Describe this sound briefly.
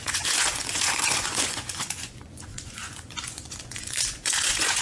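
Foil trading-card packs from a Panini Mosaic basketball blaster box being torn open and their wrappers crinkled.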